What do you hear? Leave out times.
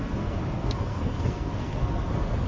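Steady low rumble of an underground MRT station, with scattered light clicks.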